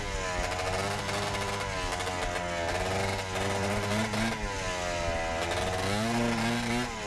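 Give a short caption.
Two-stroke snowmobile engine under way, revving up and down over and over.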